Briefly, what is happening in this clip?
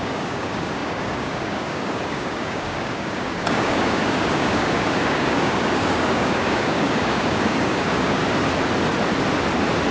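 River water rushing through a rocky gorge below a bridge.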